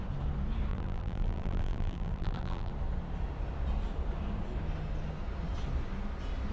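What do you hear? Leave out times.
Steady low rumble of a vehicle driving, engine and road noise as heard inside the cabin.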